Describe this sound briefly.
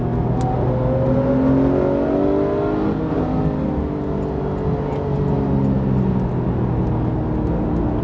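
Porsche 991 GT3's naturally aspirated flat-six engine heard from inside the cabin on track, its pitch rising and falling with throttle and gear changes.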